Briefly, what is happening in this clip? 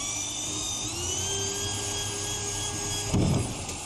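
Electric drill with a hole cutter boring holes through a fibreglass (FRP) water-tank panel.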